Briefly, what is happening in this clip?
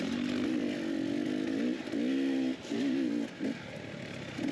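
Enduro dirt bike engine ridden off-road, revving up and down as the throttle is opened and shut again and again, with short dips between bursts. A few knocks and clatters are mixed in.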